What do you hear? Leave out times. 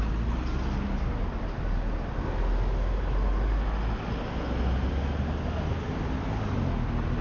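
Street traffic: car engines running close by, a steady low rumble under the general noise of a busy city street.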